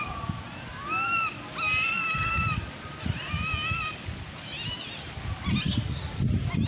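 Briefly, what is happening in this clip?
Infant macaque whimpering.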